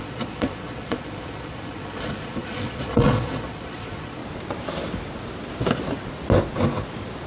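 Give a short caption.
Embroidery needle going through fabric held taut in a wooden hoop.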